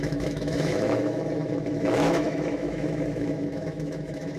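A car engine running steadily, with a short burst of hiss about two seconds in.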